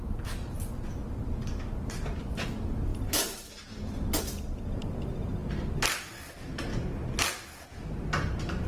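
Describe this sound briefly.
Cordless drill/driver backing out the valve-body bolts on a Toyota A340 automatic transmission, with about six sharp metallic clicks and clacks of the tool and bolts against metal over a steady low shop hum.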